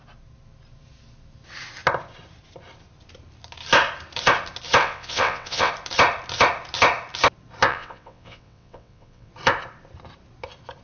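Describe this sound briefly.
Kitchen knife chopping green onions and garlic on a wooden cutting board.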